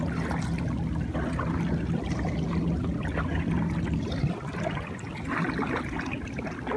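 Gentle water lapping and trickling around a kayak on calm water, picked up through a GoPro's waterproof case, with a faint steady low hum for about the first four seconds.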